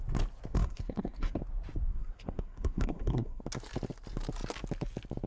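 Irregular knocks, bumps and rubbing, several a second, as a cardboard box is pushed and handled in a car's cargo area, with the phone jostled close by.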